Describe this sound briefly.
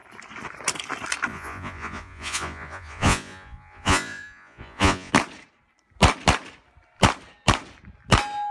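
Handgun shots fired in rapid strings, often in quick pairs.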